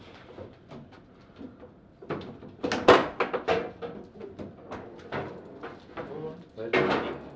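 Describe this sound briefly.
Table-football play: the ball is struck by the plastic player figures and the rods knock and slide in the table, giving irregular sharp clacks and knocks in a small room.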